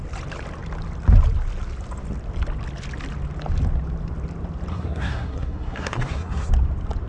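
Wind on the microphone and water against the hull of a small boat, with a few light knocks and one dull thump on the boat about a second in.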